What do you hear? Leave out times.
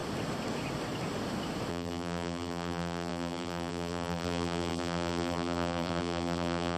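Ocean surf breaking on a sandy beach.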